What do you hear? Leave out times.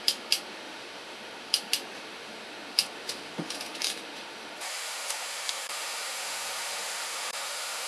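Sharp small clicks and taps of hand tools and wires being handled at an electric motor's stator.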